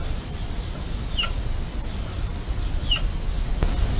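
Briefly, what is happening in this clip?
Eurasian magpies calling.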